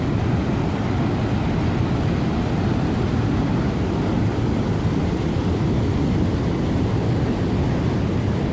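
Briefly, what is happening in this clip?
Mountain river rapids: whitewater rushing over and around boulders in a loud, steady, deep rush of water.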